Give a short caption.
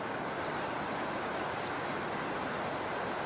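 Water rushing steadily over a reservoir overflow weir.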